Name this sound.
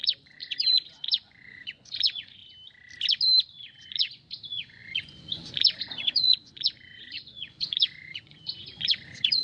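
tailorbird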